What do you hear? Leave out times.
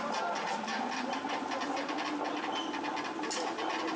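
Whirring of a tower-jump cable descent rig, its pitch rising and falling over and over as the rider's speed changes, with wind rushing past the microphone and scattered clicks from the mechanism.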